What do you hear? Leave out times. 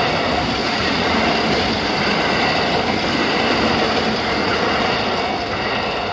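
Japanese level-crossing warning bells ringing in a steady pulse, two bells at slightly different rates mixed together.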